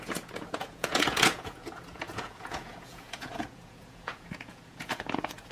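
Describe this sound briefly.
Foil ration pouch crinkling and crackling in the hands as it is handled and opened, with sharp crinkles and clicks.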